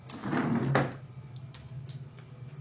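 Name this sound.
spoon and bowl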